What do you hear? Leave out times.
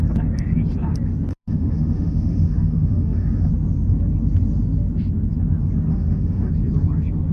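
Inside a moving car: steady low rumble of road and engine noise, with a few short clicks.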